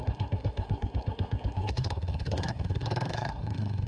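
Royal Enfield Bullet's single-cylinder four-stroke engine idling with an even thump, about eight beats a second. About halfway through it is revved, and the beats blur into a faster, steadier running.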